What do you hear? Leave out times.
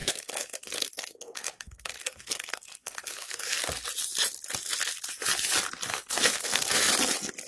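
Trading-card pack wrappers being torn open and crinkled by hand.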